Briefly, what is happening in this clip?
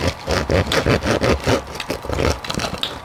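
Close-up eating sounds: chewing, with knives and forks scraping and clicking irregularly on plates as eggs and toast are cut.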